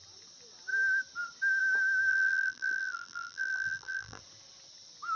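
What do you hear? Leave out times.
A man whistling a slow tune.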